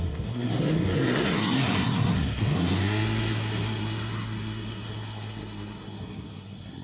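ATV engine revving up and down a few times, then, about two and a half seconds in, settling to a steady pitch and slowly growing fainter.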